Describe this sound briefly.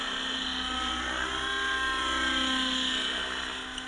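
Avant Aurora 90 nitro RC helicopter in flight, its glow engine and rotors running with a steady whine. The pitch dips and rises again several times as it flies.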